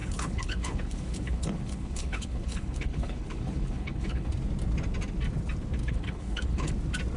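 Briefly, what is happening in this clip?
Jeep driving on a back mountain road: a steady low engine and road rumble.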